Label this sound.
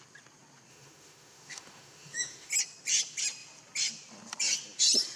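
monkey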